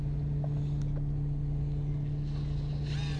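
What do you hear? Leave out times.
A boat engine drones steadily.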